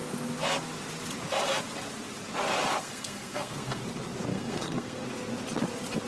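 Mazda Miata's four-cylinder engine running hard with its pitch changing, heard from inside the cabin, with bursts of tyre spray hissing off the wet pavement and a couple of sharp knocks near the end.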